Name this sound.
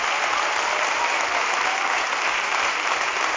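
audience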